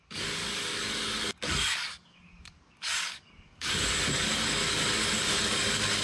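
Cordless drill boring a bolt hole through a kayak crossbar: a short run, two brief bursts, then a long steady run with a high whine starting about three and a half seconds in.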